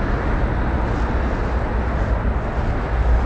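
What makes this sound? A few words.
road traffic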